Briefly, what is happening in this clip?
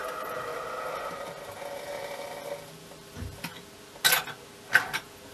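Kitchen tap running into the sink in three long stretches while dishes are rinsed. Short clinks and knocks of dishes and pots being handled and stacked into a dishwasher rack come in between and over the running water.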